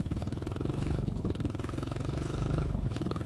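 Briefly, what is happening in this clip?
Yamaha SR400's single-cylinder four-stroke engine through a Goods tapered cone slip-on muffler, pulling away.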